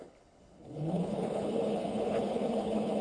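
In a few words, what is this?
car engine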